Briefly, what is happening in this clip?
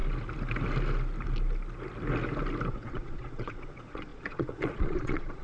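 Whitewater rushing around a kayak running a rapid, with scattered splashes against the boat.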